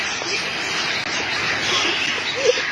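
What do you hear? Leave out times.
A large troop of macaques screeching and squealing together in a dense, continuous din.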